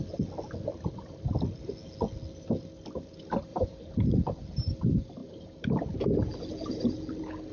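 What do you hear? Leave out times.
Small waves slapping and knocking against the hull of a bass boat: a run of irregular low thumps, with a faint steady hum that comes and goes.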